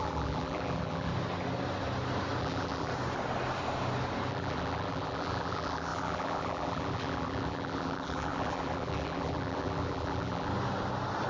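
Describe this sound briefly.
Construction machinery engines running steadily.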